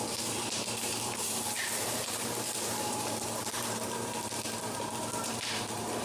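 Peeled gambas (prawns) sizzling and crackling on a very hot ridged grill pan, a continuous hiss scattered with small pops as they sear.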